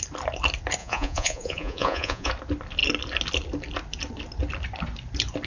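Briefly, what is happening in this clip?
Close-miked wet chewing of raw salmon sashimi: soft squishy mouth sounds with many small wet clicks and smacks.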